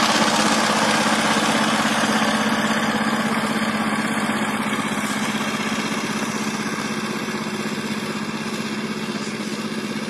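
Two-wheel power tiller's single-cylinder diesel engine running steadily while its rotavator tills the soil. The sound slowly fades as the tiller moves away.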